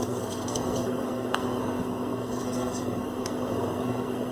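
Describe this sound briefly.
Steady electrical hum, with a few faint ticks and soft swishes from a paintbrush flinging acrylic paint onto a canvas.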